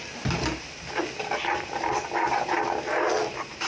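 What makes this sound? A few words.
stirring pot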